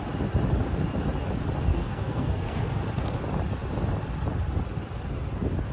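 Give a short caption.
Steady street traffic noise with wind buffeting the microphone in an uneven low rumble.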